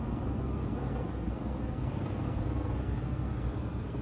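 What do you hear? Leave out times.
Cessna 208 Caravan floatplane's turboprop engine and propeller running steadily as it taxis on the water.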